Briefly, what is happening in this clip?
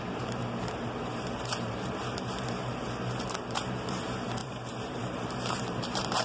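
A teething kitten tearing and crinkling newspaper with its teeth and claws: scattered paper crackles and short rips.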